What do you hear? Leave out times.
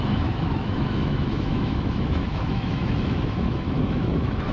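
A vehicle driving on a rough dirt road, with steady engine, tyre and wind noise on the microphone.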